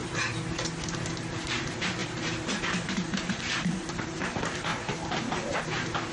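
Turkey bacon frying on a Presto electric griddle, crackling and popping irregularly as the strips are turned by hand.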